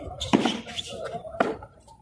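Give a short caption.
Frontón ball rally.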